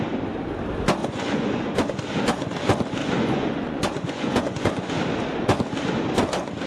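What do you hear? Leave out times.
Heavy machine-gun fire from more than one gun: many sharp shots at uneven intervals, overlapping over a continuous rumble of firing.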